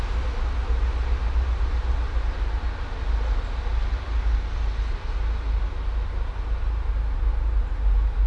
all the mornings of the ... - jan 16 2013 wed
16 January 2013, 08:05